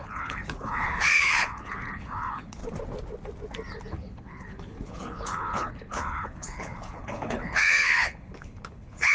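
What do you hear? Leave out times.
A flock of house crows cawing.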